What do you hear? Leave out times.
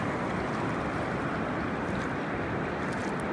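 Muddy floodwater rushing steadily across a road, a continuous roar of moving water.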